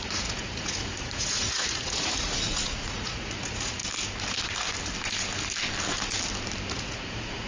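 2008 Bowman Chrome baseball cards being handled and flipped through by hand: an irregular run of short swishes and clicks as cards slide off the stack, thinning out near the end.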